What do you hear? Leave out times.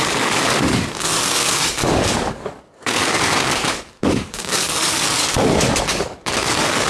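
Aerial fireworks bursting in quick succession.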